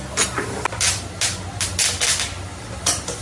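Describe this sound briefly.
An electric welding arc crackles and sizzles against a steel plate as it is struck again and again. It comes as a string of about ten sharp, irregularly spaced bursts.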